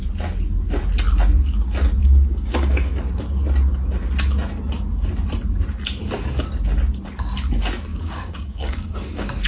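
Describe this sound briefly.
A person chewing food close to the microphone, with irregular sharp clicks and smacks, and fingers mixing rice on a ceramic plate. A steady low hum runs underneath.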